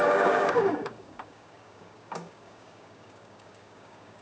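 Stand mixer motor winding down, its pitch falling until it stops about a second in, followed by two light clicks as the balloon whisk is handled over the steel bowl.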